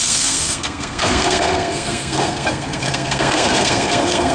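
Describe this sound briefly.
Natural-gas automated side-loader garbage truck working its hydraulic arm over the running engine, with repeated clunks and bangs as the arm grips, lifts, dumps and sets down a wheeled trash cart.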